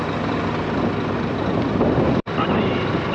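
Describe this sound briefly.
A vehicle engine running steadily under heavy wind rushing across the microphone.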